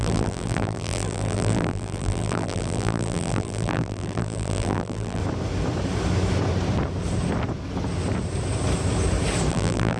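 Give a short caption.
Truck engine running steadily at speed, heard from inside the cab, as a low drone under road and wind noise, with scattered knocks and rattles.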